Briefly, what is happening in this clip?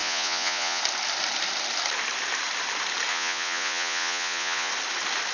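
Steady rushing of falling water from a man-made waterfall, an even hiss with no break.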